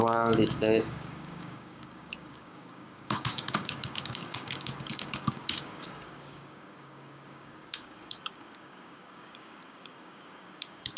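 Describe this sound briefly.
Typing on a computer keyboard.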